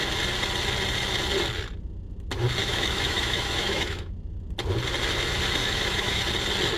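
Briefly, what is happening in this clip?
Single-serve push-down blender whipping a coffee mixture until it thickens.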